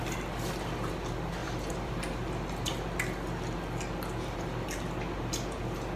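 Chewing and small wet mouth clicks from people eating chicken nuggets, scattered short ticks over a steady low hum.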